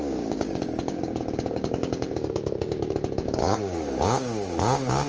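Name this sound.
chainsaw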